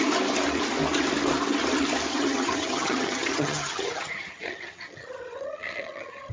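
Toilet flushing: water rushing and swirling down the bowl, loudest at the start and dying away over about five seconds. A cat meows briefly near the end.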